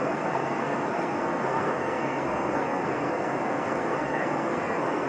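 Steady cabin noise of an Airbus A320neo in flight, heard from a window seat over the wing: an even rush of engine and airflow noise with no change in level.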